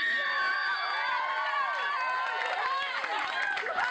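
Audience cheering and whooping: many voices overlapping in high, sliding calls, with clapping coming in near the end.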